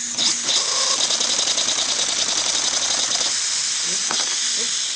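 Homemade twin-cylinder single-acting air engine running on compressed air: a loud, steady hiss of air through the inlet and ports over a fast mechanical rattle of the pistons and crank.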